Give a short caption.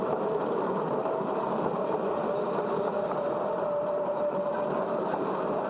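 Steady mechanical whir of a running cine film projector.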